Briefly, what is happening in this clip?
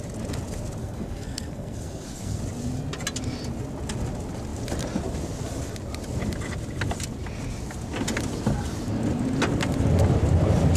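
Pickup truck driving through a deep puddle, heard from inside the cab: water splashing hard against the body and windows over the low rumble of the truck.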